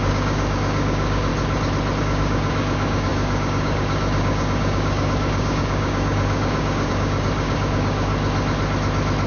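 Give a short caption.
Houseboat engine running steadily.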